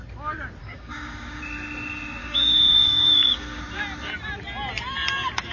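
A referee's whistle gives one long, steady, shrill blast of about a second near the middle, blown to stop the play. It sits over a fainter steady whistle tone that starts about half a second in and stops a little after the blast. People's voices follow near the end.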